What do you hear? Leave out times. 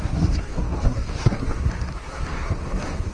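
Mountain bike rolling down a rocky gravel trail, with wind buffeting the camera's microphone as a heavy low rumble. Frequent short clicks and knocks come from the bike jolting over rocks.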